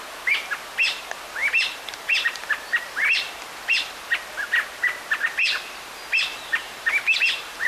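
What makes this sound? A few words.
thrush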